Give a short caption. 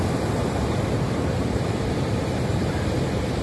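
Ocean surf breaking on a sandy beach: a steady rushing wash of waves.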